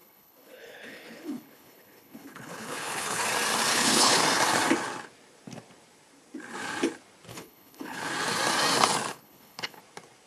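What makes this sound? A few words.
model train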